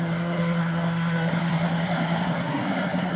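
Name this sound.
tractor engine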